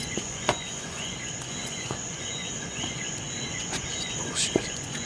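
Crickets chirping in a steady night chorus: a continuous high trill with regularly repeated chirps. A few sharp clicks sound now and then, the loudest about half a second in and near the end.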